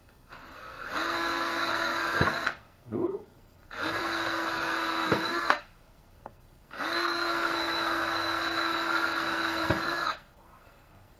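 Cordless drill boring holes through PVC pipe: three runs of a steady whine, the third the longest, with a short burst between the first two.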